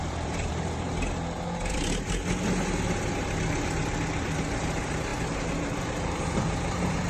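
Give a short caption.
Diesel farm tractor engine running steadily under load as it hauls a trailer heaped with soil, with a low throb.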